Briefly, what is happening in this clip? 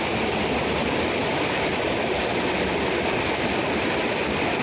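Water of a small forest waterfall rushing and splashing over rock boulders close to the microphone.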